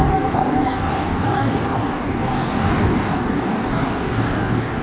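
Steady low rumbling noise of an indoor ice hockey rink during play, with a faint held tone in the first couple of seconds.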